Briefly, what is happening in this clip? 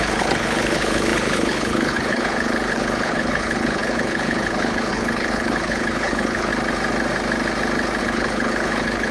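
Mercedes OM651 2.2-litre four-cylinder common-rail diesel idling steadily.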